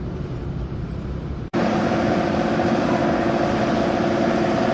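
Boat diesel engine running steadily at idle, at first quieter; about a second and a half in the sound cuts suddenly to a louder, closer steady engine hum.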